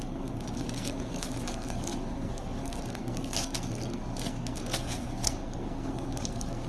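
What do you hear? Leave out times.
A clear plastic bag crinkling in irregular crackles as a pair of pliers is unwrapped from it, over a steady low hum.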